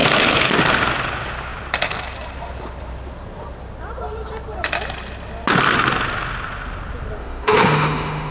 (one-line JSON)
{"title": "water tank, near Parque Cultural de Valparaíso, Chile - Memoria Transiente, performance", "date": "2015-12-02 19:15:00", "description": "abandoned water tank, Panteon, near Parque Cultural de Valparaíso. Memoria Transiente, performance by Colectivo Juan Jaula\n(Sony PCM D50)", "latitude": "-33.05", "longitude": "-71.63", "altitude": "51", "timezone": "America/Santiago"}